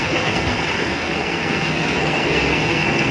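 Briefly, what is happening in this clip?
Epson L8050 inkjet printer shutting down at the press of its power button.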